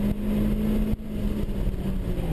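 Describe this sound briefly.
Renaultsport Clio Cup 200's 2.0-litre four-cylinder engine heard from inside the cabin, running hard at high revs over steady road and wind noise.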